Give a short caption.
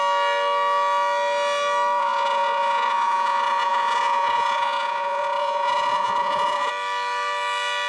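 Federal Signal 2T22 two-tone electromechanical siren winding up.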